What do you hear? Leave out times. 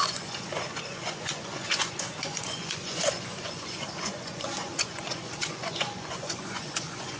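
Close-miked mouth sounds of a person eating roasted chicken and lettuce.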